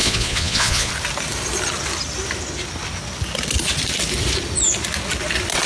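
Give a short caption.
Okra plants rustling as pods are picked by hand, with scattered sharp clicks and snaps.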